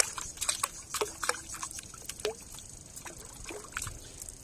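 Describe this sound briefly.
Water sloshing and splashing around a floating plastic bottle as it bobs and jerks, with irregular small splashes and drips.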